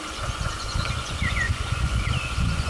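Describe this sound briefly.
Birds calling in the early morning: a scatter of short chirps and whistled notes.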